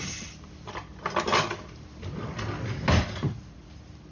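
Kitchen handling clatter: a few knocks and scrapes of utensils against a frying pan and the counter, the loudest a sharp knock about three seconds in.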